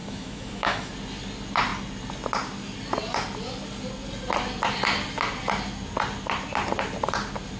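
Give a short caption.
Bubbles of a silicone pop-it fidget toy pressed in with the fingertips, each giving a short, sharp pop.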